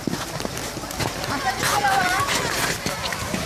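Background voices of people, with one high voice calling out about one and a half seconds in, over scattered sharp clicks.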